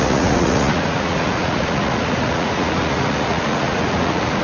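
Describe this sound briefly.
Steady rush of Gullfoss waterfall's water plunging into its gorge, an even, unbroken noise.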